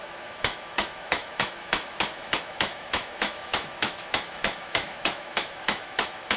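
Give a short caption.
Wing-flapping kinetic sculpture's mechanism ticking as it runs.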